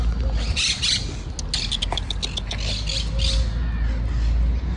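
Birds squawking and chattering, in short bursts with a quick run of sharp calls about one and a half seconds in, over a steady low rumble.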